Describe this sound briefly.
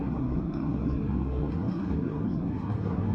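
Detroit Diesel 6V92TA two-stroke turbo V6 diesel of a transit bus pulling away under load, heard from inside the bus.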